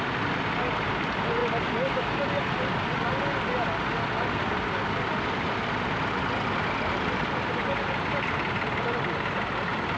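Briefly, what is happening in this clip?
Engines of a procession of vintage tractors running at low speed as they move off in a line.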